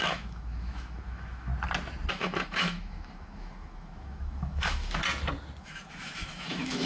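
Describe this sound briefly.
Eastwood hand-lever metal shrinker working a sheet-steel patch panel: irregular sharp metallic clicks and clacks as the jaws bite the flange and the panel is shifted along, in small steps that gradually curve it.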